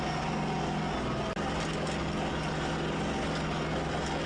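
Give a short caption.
Tractor engine running while the tractor is driven.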